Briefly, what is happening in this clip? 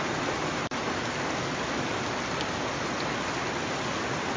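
Steady rain falling on garden foliage and wet, puddled ground: an even, unbroken hiss of drops.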